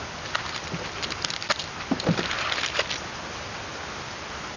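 Packaging being handled: crinkling and rustling of plastic wrap, foam blocks and cardboard as a small LED light bar is lifted out of its box. The handling noise stops a little after three seconds, leaving a steady background hiss.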